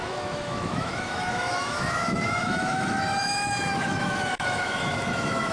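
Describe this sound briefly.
Fire truck's mechanical siren winding down.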